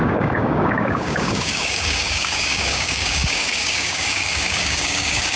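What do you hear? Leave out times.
A steady hiss of running water.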